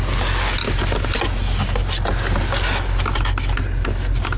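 Irregular small clicks and scrapes as a little screwdriver picks through the plastic honeycomb grille of a cab air-filter housing, nudging the filter in bit by bit. A steady low hum runs underneath.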